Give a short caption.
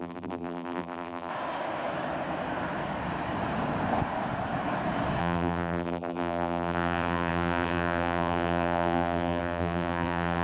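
Jet airliner engines: a steady rushing jet noise with no clear whine, slowly growing louder.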